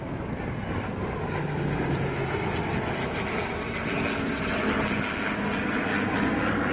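Engine noise of a P-51D Mustang's Merlin V12 and an F-4C Phantom II's twin J79 turbojets heard together as the pair fly past in close formation: a steady engine noise growing gradually louder.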